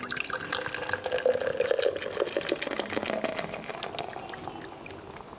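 Cold malt drink poured from a can into a tall glass, splashing and fizzing as the foam builds up. The pour's tone rises a little as the glass fills, then the stream thins and the sound fades toward the end.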